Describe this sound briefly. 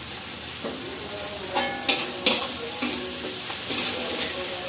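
Green chillies frying in hot oil in a wok, a steady sizzle throughout.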